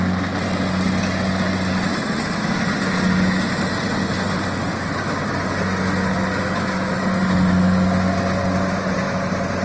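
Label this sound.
combine harvester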